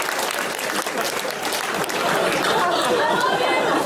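Audience laughing and chattering loudly at a joke, with scattered clapping in the first second or so.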